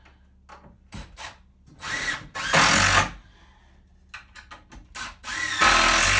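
Cordless drill driving 2 1/2-inch deck screws into 2x4 lumber, twice, each run lasting about a second, with small knocks of handling the boards between them.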